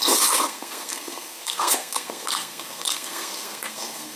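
Close-up mouth sounds of a person chewing a mouthful of curried boiled egg: a louder stretch as the food goes in, then short wet smacks and clicks every half second or so.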